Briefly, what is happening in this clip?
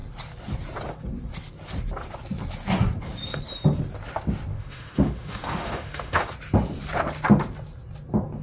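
Pages of a large picture book being turned by hand: paper rustling and flapping, with soft taps as the pages and cover are handled.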